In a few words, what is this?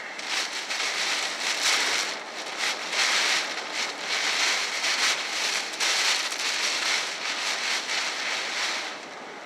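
rain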